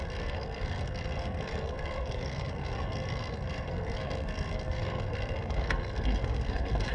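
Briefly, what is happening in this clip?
Fixed-gear bicycle rolling along a paved path, heard through a handlebar-mounted GoPro: a steady hum of tyres on asphalt and the turning drivetrain, with a few light knocks.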